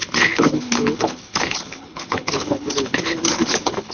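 Footsteps of several people walking on a wooden plank walkway: light, irregular knocks and taps on the boards.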